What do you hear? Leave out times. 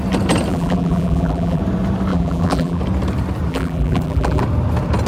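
Car driving, heard from inside the cabin: a steady low engine and road hum.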